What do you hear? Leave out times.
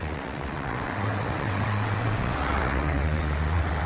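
Road traffic on a busy avenue: cars passing with engine and tyre noise that swells and fades.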